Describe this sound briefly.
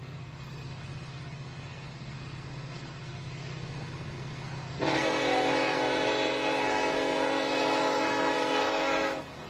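Diesel freight locomotive's multi-note horn sounding the grade-crossing pattern.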